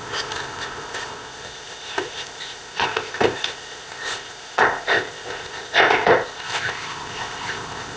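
Hand work on a wooden chair seat frame while seat straps are fitted: scattered wooden knocks and clicks with light rubbing, the loudest a quick cluster of knocks about five and a half seconds in.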